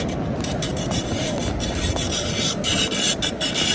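Irregular scraping and scuffing on a concrete pier deck from a toddler's rubber boots and the small fishing rod he drags along, coming quicker and louder in the second half, over a low outdoor rumble.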